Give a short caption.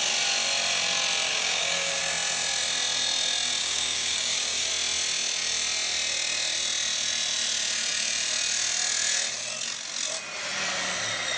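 Makita 2414 chop saw's abrasive cut-off wheel grinding through thin steel angle iron, a loud, steady grind over the motor.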